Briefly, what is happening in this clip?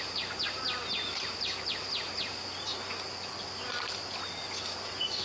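Outdoor insect chorus.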